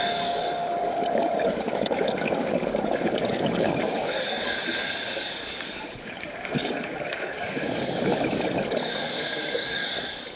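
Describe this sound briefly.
Scuba diver breathing underwater through a regulator.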